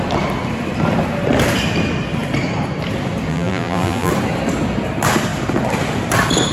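Badminton rally: rackets strike the shuttlecock with a few sharp cracks, about one and a half seconds in, just after five seconds and again around six and a half, while shoes squeak briefly on the court floor.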